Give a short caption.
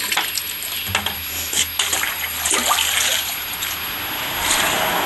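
Clay slurry sloshing and splashing as it is scooped and poured from a bucket, with scattered knocks and clicks.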